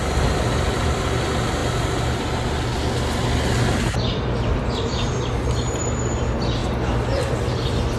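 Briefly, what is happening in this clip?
Steady low mechanical hum, like vehicles running nearby.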